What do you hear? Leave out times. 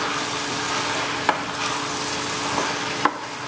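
Wooden spoon stirring a vegetable mixture in a stainless steel sauté pan over a faint, soft sizzle, with a few sharp clicks of the spoon against the pan. A faint steady hum sits underneath.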